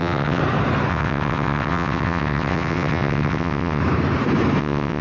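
Steady wind noise on the microphone over a low, even hum.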